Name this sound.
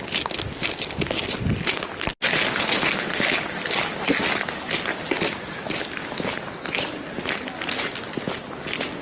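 footsteps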